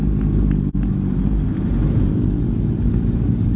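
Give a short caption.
Suzuki RF600R motorcycle's inline-four engine heard from the rider's seat, revving up and down again and again at low road speed.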